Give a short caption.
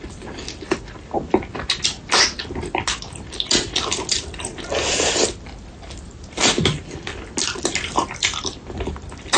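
Close-up eating sounds: wet chewing, smacking and biting on pickled pork feet eaten by hand, in many short, irregular clicks and crunches.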